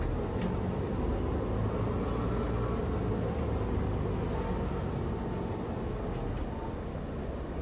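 Interior running noise of a Mercedes-Benz Citaro O530G articulated bus on the move: engine and road noise, steady throughout.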